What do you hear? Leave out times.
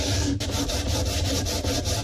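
Sandpaper rubbed by hand along a wooden spear shaft.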